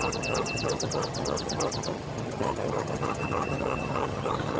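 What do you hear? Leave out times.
A dog panting, faint and rhythmic.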